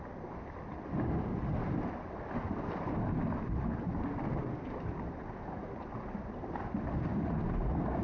waves lapping at Portland Bill, Dorset, UK - waves lapping at Portland Bill
South West England, England, United Kingdom, 18 May